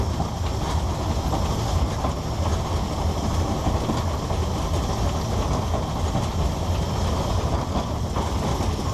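A 2 ft gauge narrow-gauge steam locomotive running along the line, heard from its own cab: a loud, steady noise of the moving engine and its wheels on the rails, heaviest low down.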